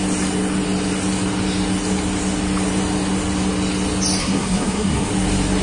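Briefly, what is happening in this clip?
A steady low electrical hum.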